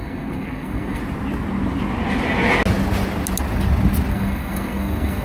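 Road traffic on a city street: a steady low rumble of passing vehicles, swelling as one goes by about two and a half seconds in.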